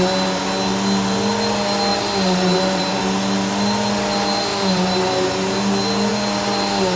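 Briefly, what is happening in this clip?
Vacuum cleaner running steadily while its head is pushed back and forth over a thick rug: a steady motor hum with a high whine over the rush of airflow.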